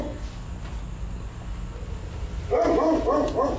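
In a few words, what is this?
dog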